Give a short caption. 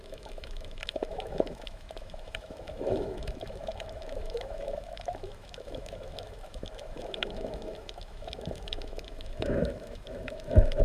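Muffled underwater noise picked up by a GoPro Hero3+ in its waterproof housing: water gurgling and sloshing, broken by irregular knocks and bumps.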